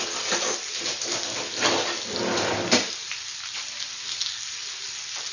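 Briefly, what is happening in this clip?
Freshly baked pork spareribs sizzling and crackling in their hot juices in a glass baking dish just out of the oven.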